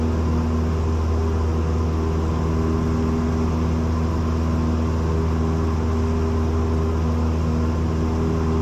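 Cessna 172's piston engine and propeller droning steadily at climb power as the plane climbs out after takeoff, with an even, unchanging pitch.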